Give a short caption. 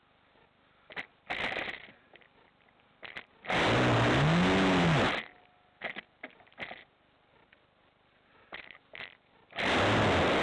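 The motor of an RC P-51 model, heard from a camera on the plane.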